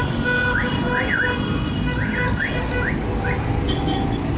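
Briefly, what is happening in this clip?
Street traffic rumbles under a car alarm's high steady tones and short rising and falling sweeps.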